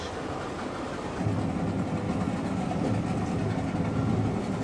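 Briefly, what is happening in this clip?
Boat and water noise with a low steady rumble.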